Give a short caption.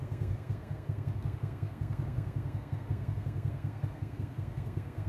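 A small engine running steadily at idle, a low drone with a fast, even pulse.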